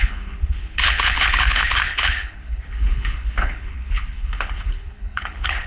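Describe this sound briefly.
Airsoft guns firing.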